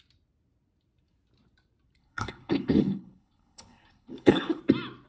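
A woman coughing in a fit of several sharp coughs in quick succession, starting about halfway in, because something she swallowed went down the wrong pipe.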